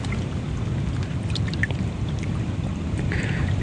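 A hand working in shallow creek water to lift a stone arrowhead off the bed: quiet water sloshing and trickling around the hand, with a few faint ticks and a slightly louder moment a little before the middle.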